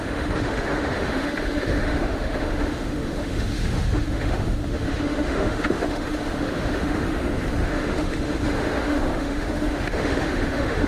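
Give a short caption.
Wind rumbling over the microphone and tyres rolling on a dirt trail as a mountain bike is ridden.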